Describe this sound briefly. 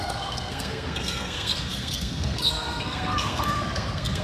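Basketball game in a large gym: basketballs bouncing on a hardwood floor, sneakers squeaking, and the indistinct calls of players and spectators, all echoing in the hall.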